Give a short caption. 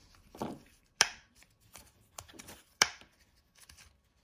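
A small fixed-blade knife and its black stitched sheath being handled, with bursts of rustling and rubbing and three sharp clicks.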